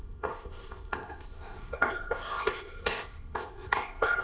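Wooden spoon scraping and knocking against a steel wok as noodles are pushed out of the tilted wok into a bowl, about two knocks a second, several leaving a short ringing tone.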